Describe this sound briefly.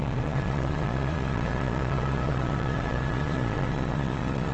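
Eurocopter AS350 B3 helicopter in flight, heard from inside the cabin: a loud, steady drone of the single turboshaft engine and rotors.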